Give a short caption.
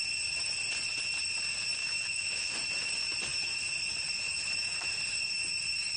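Steady, high-pitched insect drone, unbroken throughout, with a few faint rustles and ticks from movement in dry leaves.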